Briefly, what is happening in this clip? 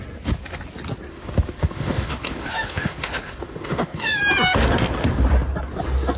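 Duck calls.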